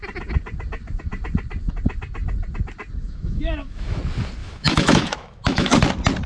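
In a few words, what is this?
snow geese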